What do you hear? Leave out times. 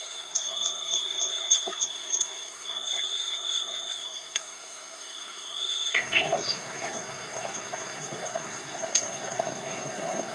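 Wild outdoor ambience.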